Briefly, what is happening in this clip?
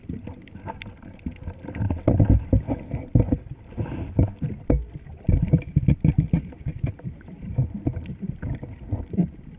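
Muffled water movement and knocks picked up by a submerged camera.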